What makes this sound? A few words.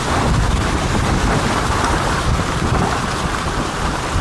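splashing water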